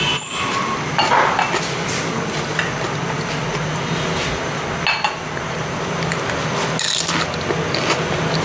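A white ceramic jug and plate clinking and knocking as the jug is handled on the plate: a ringing clink about half a second in is the loudest, followed by a few duller knocks. A low steady hum runs underneath.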